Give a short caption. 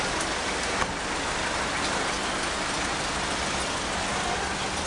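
Steady hiss of road traffic along a busy street.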